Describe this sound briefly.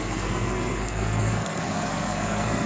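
Diesel engines of large farm tractors, a Case IH Quadtrac among them, running steadily, with the engine pitch rising and falling as they work and move.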